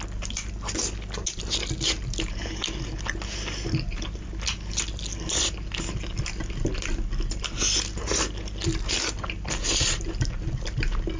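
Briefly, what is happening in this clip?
Close-miked eating sounds from two people eating rice and chicken curry by hand: chewing and mouth smacks, with fingers squishing and mixing rice on the plates. Many short clicks come irregularly throughout, over a steady low hum.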